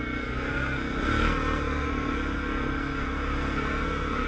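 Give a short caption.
An ATV's engine running steadily at trail speed, heard from the rider's own machine.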